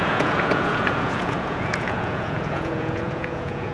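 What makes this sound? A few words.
crowd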